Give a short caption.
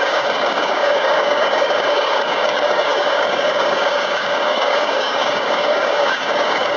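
Container freight train hauled by a diesel locomotive passing close by over a level crossing: a loud, steady rumble and rattle of the wagons rolling over the rails.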